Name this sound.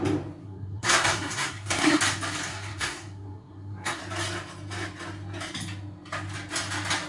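dishes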